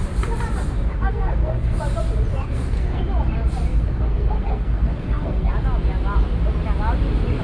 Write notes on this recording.
Standing on the roadside, Traffic Sound, Tourist, Birdsong, Binaural recordings, Sony PCM D50 + Soundman OKM II